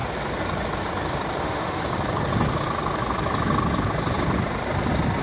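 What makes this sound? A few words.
truck engine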